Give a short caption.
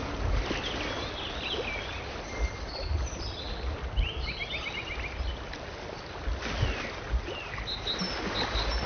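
Outdoor nature ambience: a steady low hiss with some low rumble, and a few short bird chirps scattered through.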